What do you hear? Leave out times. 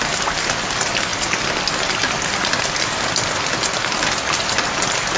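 Steady rain falling into a puddle.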